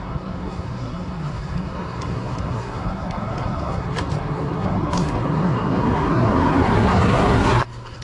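Road traffic noise of a vehicle approaching, growing steadily louder, then cut off abruptly near the end.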